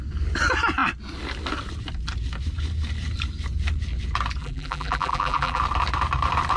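Dried chili flakes shaken from a small jar onto a flatbread wrap: a run of quick light taps and rattles, after a short voice burst about a second in. A steady hum joins in the second half, over a constant low rumble.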